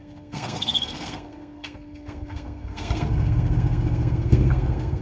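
Motorcycle being push-started: its engine catches about two and a half seconds in and keeps running with an even low beat.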